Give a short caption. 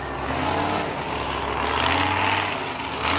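Ultra4 rock-racing car's engine revving in repeated short bursts and dropping back between them as the car crawls down over large boulders.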